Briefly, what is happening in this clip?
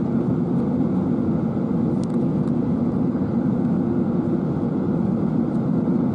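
Steady in-flight cabin noise inside an Airbus A380-841 heard from a window seat over the wing: the drone of its Rolls-Royce Trent 900 engines and air rushing past the fuselage during the descent.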